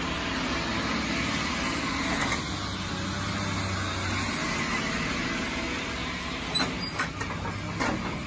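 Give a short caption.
Caterpillar hydraulic crawler excavator's diesel engine running steadily, with scattered short clanks and knocks.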